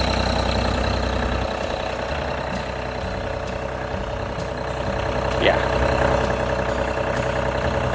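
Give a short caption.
Riding lawn tractor's engine running steadily at idle, just after starting.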